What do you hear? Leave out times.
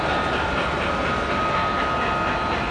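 O scale two-rail model steam locomotive and freight train running along the layout, making a steady train sound.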